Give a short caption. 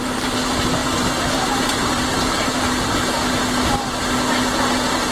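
Electric drive motor of a solar-powered boat running steadily under way, a steady low hum, with wind and water noise.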